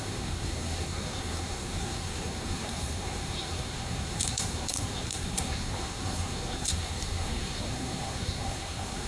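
Low background hum under a faint, evenly pulsing high tone, with a few sharp clicks about halfway through.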